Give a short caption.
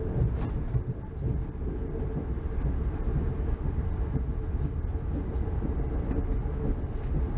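Steady rumble of an Amtrak Northeast Regional passenger car's wheels and running gear on the rails, heard from inside the coach, with a steady tone under it for the first part.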